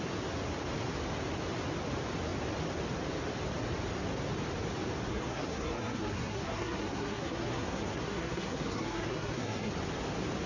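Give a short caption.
Fast white-water mountain river rushing through a narrow rock gorge: a loud, steady roar of water.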